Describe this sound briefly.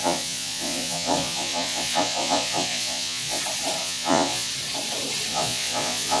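Food frying in hot oil in a wok, with a steady sizzle. A spatula scrapes and knocks against the pan in short, irregular strokes.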